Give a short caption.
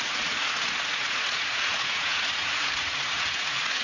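HO scale model train rolling over sectional track with plastic roadbed, a steady rain-like hiss and rattle of wheels on rail with a few light clicks.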